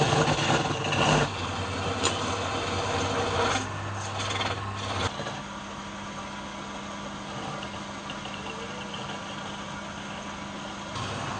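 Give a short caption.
Wood lathe running with a steady motor hum while a flat hand-held tool cuts and scrapes the spinning wood, giving a continuous rasping.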